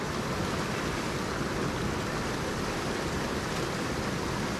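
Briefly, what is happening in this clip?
A shallow stream running steadily over its bed, a continuous rushing hiss.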